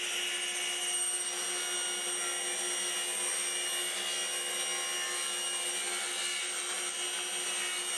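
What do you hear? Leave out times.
Power woodworking machine running steadily while cutting wood, with a steady hum under the cutting noise.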